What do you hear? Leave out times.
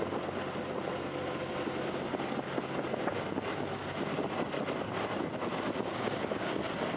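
A suction boat's engine and pump running steadily, a loud dense noise with a low hum underneath.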